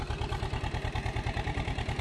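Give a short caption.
Swaraj 724 XM tractor's diesel engine running hard with an even low pulsing as it hauls a fully loaded trolley through loose sand.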